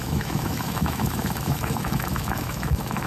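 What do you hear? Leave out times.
A pot of liquid boiling on the stove, bubbling and crackling steadily.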